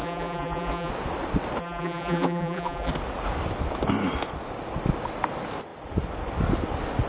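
Night insects chirping in a steady high pulsing trill. Under it, low rustling and a few sharp knocks and clicks as hands and pliers work a tangled fish out of a net.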